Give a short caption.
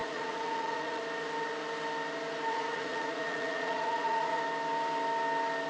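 Small single-jet Pelton water turbine with its directly coupled permanent-magnet generator running steadily under load, delivering about 1.2 kW. It makes a constant whine of several pitches over a rushing hiss of water.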